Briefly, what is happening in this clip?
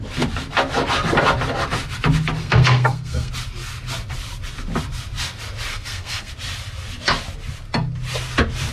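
A hand brush scrubs dried salt off an aluminium bilge floor in quick, uneven scratchy strokes.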